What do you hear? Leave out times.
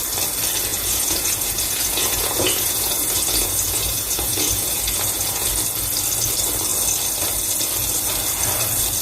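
Eggs frying in a pan with tomato and onion, giving a faint, steady sizzle with an occasional faint pop.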